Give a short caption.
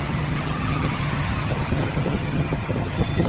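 City street traffic noise: a steady low rumble of passing vehicles.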